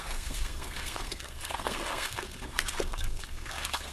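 A hooked speckled trout splashing and thrashing at the water's surface as it is reeled to a kayak and scooped into a landing net, a string of short splashes. A steady low wind rumble sits on the microphone throughout.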